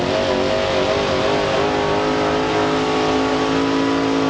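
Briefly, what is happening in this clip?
Small-block V8 pickup engine held at high revs under the load of a weight sled, its pitch wavering.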